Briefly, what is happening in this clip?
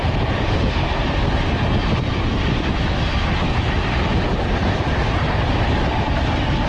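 Express train running on the rails, heard from an open coach doorway: loud steady rumble and rushing noise with wheel clatter.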